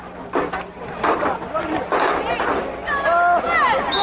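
Indistinct voices talking and calling out in short snatches, over a faint steady hum that stops near the end.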